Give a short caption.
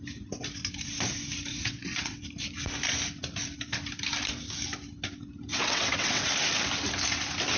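A new camera tripod being unpacked and handled: scattered clicks and knocks from its parts.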